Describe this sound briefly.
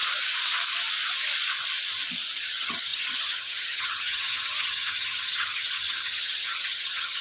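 Potatoes and peas frying in oily spiced masala with yogurt in a pan, sizzling steadily as they are sautéed (bhuna), while a spatula stirs and scrapes them with light taps.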